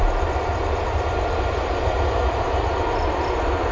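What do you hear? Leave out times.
Jet airliner engines running across the airfield.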